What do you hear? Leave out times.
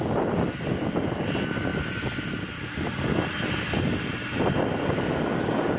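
Boeing 747-400F's four turbofan engines running as the jet lines up on the runway.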